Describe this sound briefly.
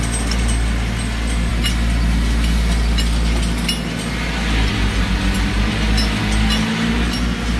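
A compact tractor's engine running as it drives across the yard, with its engine speed swelling and easing a few times. Faint clicks come through over it.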